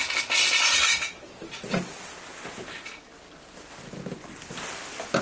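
Thin electrical wires being handled and rubbed against a timer relay and time switch: a brief rustling scrape for about the first second, then scattered light clicks and taps.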